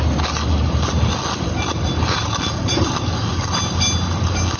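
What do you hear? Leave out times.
Gas cutting torch hissing and crackling as its flame cuts through the steel baffle inside a motorcycle muffler, with scattered small metallic clinks over a steady low drone.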